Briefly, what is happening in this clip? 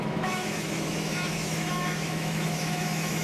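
Sawmill engine running with a steady hum.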